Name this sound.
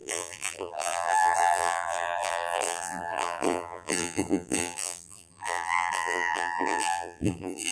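rooster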